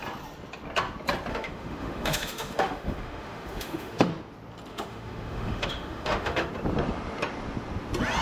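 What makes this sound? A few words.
power tool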